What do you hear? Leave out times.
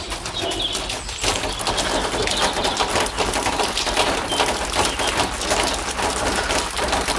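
Rain falling steadily, a dense patter of drops, with water spilling over a roof gutter.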